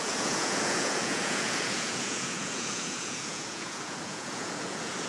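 Surf breaking on a sandy beach: a steady wash of waves that swells about half a second in and then slowly eases off.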